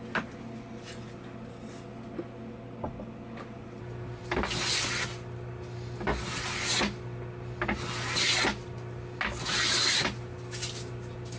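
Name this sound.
hand plane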